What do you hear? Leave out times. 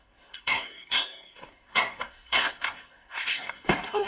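Metal blades clashing in a fast series of strikes, many leaving a short metallic ring, mixed with shouts and grunts of a struggle.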